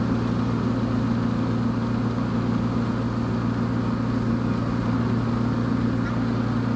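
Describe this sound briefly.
A boat's engine running steadily under way, a constant low drone, with the wake's water rushing behind the stern.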